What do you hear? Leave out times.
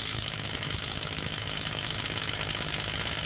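Cordless impact wrench loosening a wheel's lug nut: a short burst, a brief pause.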